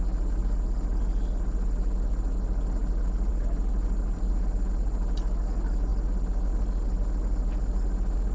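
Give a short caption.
A car's steady low engine and road rumble while driving.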